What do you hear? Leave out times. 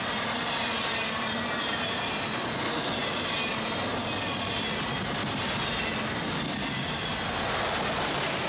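Freight cars of a mixed freight train rolling past: a steady, loud rumble and rattle of steel wheels on rail and the cars' bodies, with no let-up.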